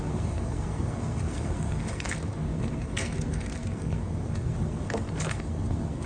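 A few light clicks and knocks from handling an air-conditioning refrigerant line and its metal fitting under the hood, over a steady low hum.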